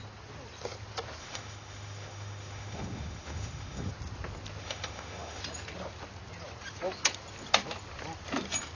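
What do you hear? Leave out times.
Horses stamping and shifting in harness.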